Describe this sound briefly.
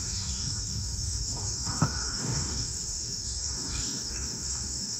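A steady, high-pitched chorus of insects singing at dawn.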